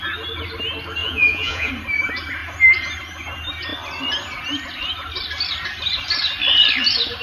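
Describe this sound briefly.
A dense chorus of many birds chirping and calling at once. Under it, a low pulsed trill repeats several times and a few long falling whistles sound, over a faint steady low hum.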